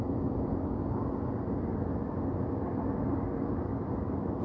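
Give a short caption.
City ambience: a steady low rumble of distant traffic with a faint continuous hum.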